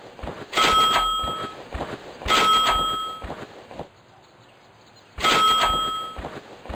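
Three sudden strikes, each leaving a high ringing tone that fades over about a second, like a struck bell.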